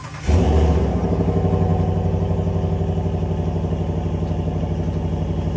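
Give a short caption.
Ram 1500's 5.7-litre Hemi V8 with eTorque on its stock exhaust, heard at the tailpipes.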